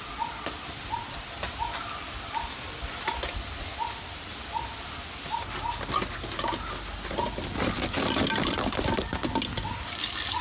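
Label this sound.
coconut scraper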